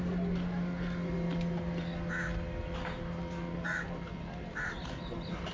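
Crows cawing a few times, each a short separate call, over a steady low hum that is most likely the moored boat's engine idling.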